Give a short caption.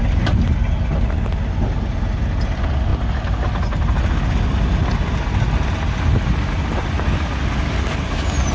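2001 Chevrolet K2500 pickup's V8 engine idling steadily.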